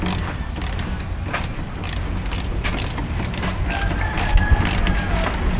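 Ratchet wrench clicking in short, irregular bursts, two or three a second, as a fitting on the engine is worked.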